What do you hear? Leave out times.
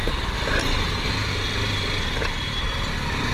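The 313cc single-cylinder engine of a BMW G 310 GS motorcycle running steadily while the bike is ridden.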